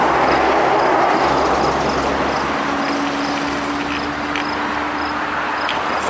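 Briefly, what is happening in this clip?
Outdoor road-traffic noise.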